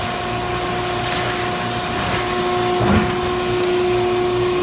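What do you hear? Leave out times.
American Baler 8043-H10-150 horizontal baler running: its electric motor and hydraulic pump give a steady hum with a whine. A few sharp knocks come through.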